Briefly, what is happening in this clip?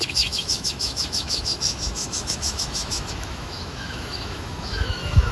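Birds calling in the background.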